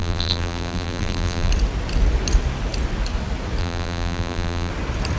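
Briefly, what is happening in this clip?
Steady low wind rumble on the microphone high in the air.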